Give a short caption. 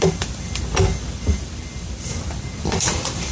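Scattered light clicks and knocks from a torque wrench and hand tools while the throttle body's bolts are tightened lightly into the aluminium intake manifold. There are about seven separate clicks at uneven spacing, not a steady ratchet run.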